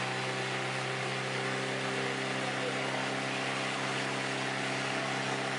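Engine of a portable fire pump running at steady revs, driving water through the hoses, with the hiss of two water jets spraying from the nozzles.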